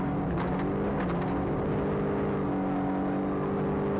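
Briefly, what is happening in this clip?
Rally car's engine running hard, heard loud from inside the cabin while the car is driven at speed on gravel.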